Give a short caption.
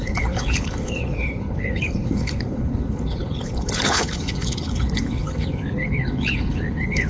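Mute swan dabbling for seeds in shallow water, its bill splashing and sifting at the surface, over a steady low wash of water. Other birds call in the background.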